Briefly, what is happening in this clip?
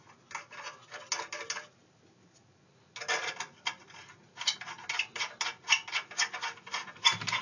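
Tools and small metal parts clinking and clattering as they are handled, in irregular bursts of sharp taps and clicks with short quiet gaps between.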